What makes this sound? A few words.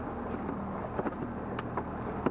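cooler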